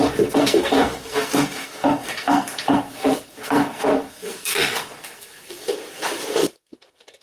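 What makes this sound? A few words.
power tool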